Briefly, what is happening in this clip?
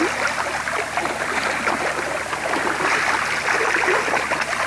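Calm sea lapping gently.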